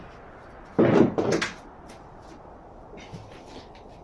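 A short creaking knock lasting about half a second, about a second in, followed by a few faint taps.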